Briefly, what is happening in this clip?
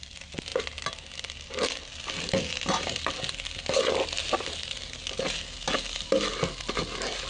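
Fried rice sizzling in a pan while a metal spoon stirs and tosses it, with frequent sharp, irregular clacks of the spoon against the pan over a steady frying hiss.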